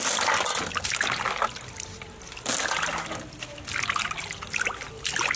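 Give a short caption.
Lettuce leaves being swished and rinsed by hand in a plastic basin of water.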